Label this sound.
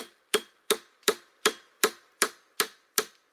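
hammer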